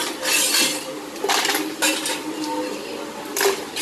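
Crushed ice and a spoon clinking and scraping in a stainless steel bowl as the ice is scooped out by hand, a handful of separate clinks with a louder clunk near the end.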